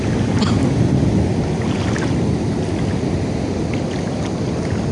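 Steady rumble of wind on the microphone mixed with the wash of surf, with a couple of faint clicks.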